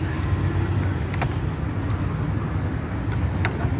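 A few faint, sharp clicks of fingers handling a laptop's metal screen hinge and plastic frame, over a steady low rumble.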